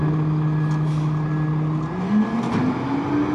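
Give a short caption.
Hino garbage truck's diesel engine.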